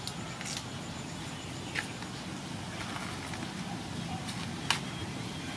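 Husk sheaths being torn by hand off a fresh bamboo shoot: a few short snaps and tearing sounds, the sharpest about four and a half seconds in, over a steady low background hum.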